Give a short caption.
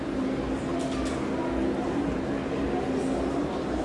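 A man's voice humming a steady, held low drone into a microphone as part of a chanted rain incantation, over a continuous low rumble.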